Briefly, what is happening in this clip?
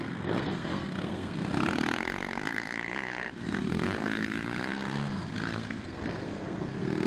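Motocross dirt bike engines at racing speed, their pitch rising and falling over and over as the riders accelerate, shift and ease off.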